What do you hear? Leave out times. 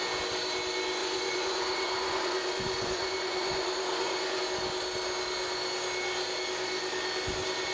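450-size electric RC helicopter with a scale UH-1 Huey fuselage in hover: steady whine of its electric motor and drive gears under the whir of the rotor blades.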